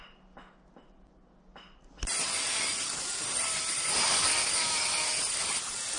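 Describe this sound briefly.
Sprayer applying sealer.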